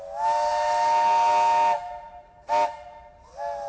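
Multi-chime train whistle sounding a chord of several notes at once: a long blast, a short toot about two and a half seconds in, then another long blast starting near the end.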